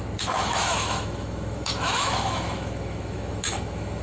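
Small plastic remote-control buttons clicking several times as a battery-powered toy RC car is driven, with two short whirring bursts from the car's small electric motor and wheels on the stone floor, about a second in and again about two seconds in.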